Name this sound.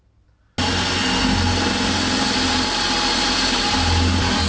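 power tool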